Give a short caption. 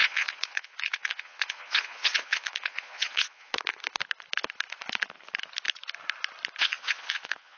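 Rain falling.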